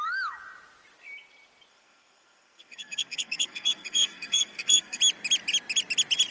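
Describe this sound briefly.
Bird-like animal calls.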